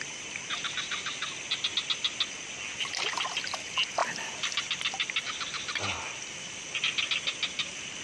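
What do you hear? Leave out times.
Night chorus of calling insects and frogs.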